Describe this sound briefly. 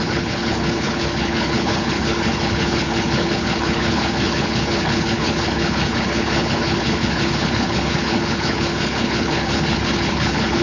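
Diesel engine of heavy construction machinery running at a steady idle, with a constant drone and no strikes or changes.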